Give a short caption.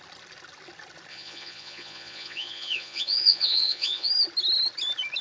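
Steady trickling of a small stream.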